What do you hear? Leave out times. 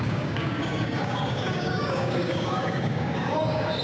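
Live sound of an indoor basketball game: a ball bouncing on the hardwood court among the chatter and calls of players and spectators, echoing in a large gym.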